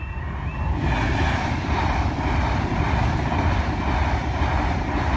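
Level crossing alarm sounding a repeating pattern of short rising tones, about two a second. About a second in, it is drowned out by a passenger train passing over the crossing: a loud, steady rush of wheel and rail noise.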